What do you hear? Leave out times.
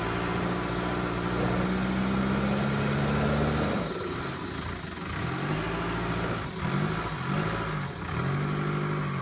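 Cummins 4BT four-cylinder turbo-diesel in a Toyota FJ40 Land Cruiser, revving up and down under load as the truck crawls up a muddy, rocky trail, growing louder as it comes closer.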